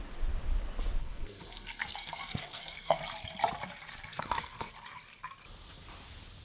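Wind buffeting the microphone as a loud low rumble, cut off suddenly under one and a half seconds in. Then water poured from a bottle into a Primus gas stove's metal pot, trickling and splashing unevenly, until about five and a half seconds in.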